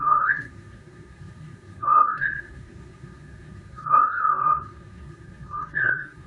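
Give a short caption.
A husky sloshing and splashing in a plastic tub of water, with water spilling over the edge as it climbs out.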